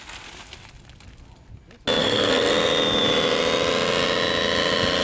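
Radio-controlled scale model truck running as it climbs over rocks: an engine-like drone with a steady high whine. It starts abruptly about two seconds in, after a quiet stretch with faint ticks.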